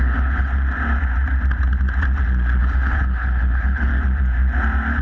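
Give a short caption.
Off-road race car's engine running hard at racing speed across dirt, picked up by a camera mounted on the car, with a strong steady low rumble from vibration and wind on the microphone.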